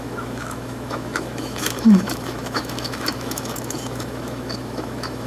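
A person chewing soft bread rolls (homemade pandesal) and pulling them apart with the fingers: small, scattered mouth clicks and soft tearing sounds. A brief low hum is heard about two seconds in.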